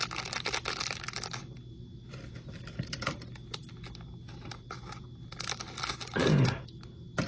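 A plastic candy wrapper crinkling as it is handled. It gives way after about a second and a half to scattered handling clicks, with one louder thump about six and a half seconds in.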